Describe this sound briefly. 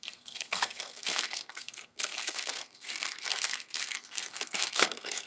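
Clear plastic packaging bag crinkling and rustling as a rifle grip is pulled out of it.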